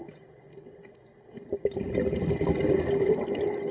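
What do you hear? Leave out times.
A diver breathing underwater through a regulator: a short hissing inhale.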